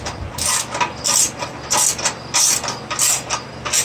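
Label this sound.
ratchet wrench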